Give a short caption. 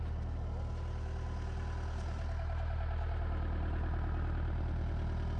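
Ditch Witch JT922 directional drill's diesel engine running loud and steady.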